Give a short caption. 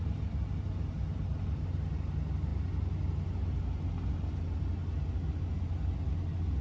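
Flathead V8 of a 1932 Ford roadster running at a steady cruise, with road and wind noise, heard from the open rumble seat.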